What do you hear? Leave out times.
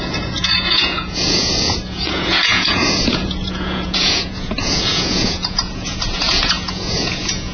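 Small steel hardware clinking and scraping as a long hex-head bolt and its spacers are worked through the holes of steel snow-blade brackets: scattered light metallic clicks with handling rustle between them.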